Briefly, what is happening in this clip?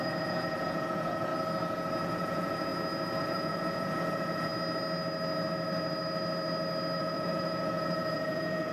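Helicopter engine and rotors heard from inside the cabin while climbing away from the ground: a steady, unbroken run with a constant whine over the rotor noise.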